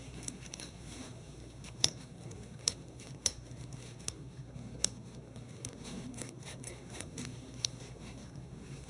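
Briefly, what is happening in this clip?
Scissors snipping through cloth, the blades clicking shut again and again, with the rustle of the fabric being handled.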